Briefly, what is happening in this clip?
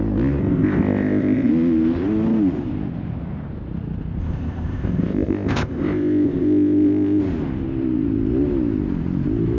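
KTM 350 XC-F dirt bike's single-cylinder four-stroke engine, revving up and down over and over as the bike is ridden through the gears, heard from the rider's helmet.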